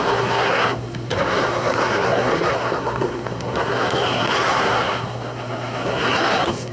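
Small plastic toy car's wheels rolling and scraping over a smooth hard surface as it is pushed back and forth by hand. The rasp swells and fades over several passes, with short pauses and a couple of brief clicks.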